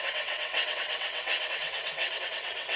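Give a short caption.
MTH O-gauge model of a Union Pacific 9000 class locomotive and its freight train running past on track: a fast, steady clatter that grows steadily fainter as the train moves away.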